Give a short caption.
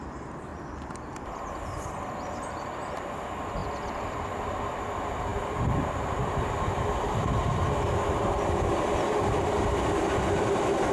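A Northern diesel multiple unit passing along the line.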